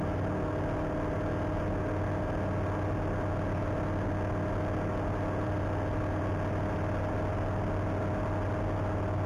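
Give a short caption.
Single-engine light aircraft's Rotax 912 flat-four engine and propeller droning steadily in flight, heard from inside the cockpit.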